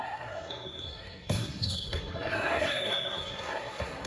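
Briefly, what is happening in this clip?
Indoor volleyball rally in a large, echoing gym.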